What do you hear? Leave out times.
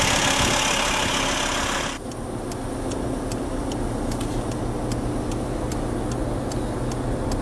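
Car engines running close by with road noise.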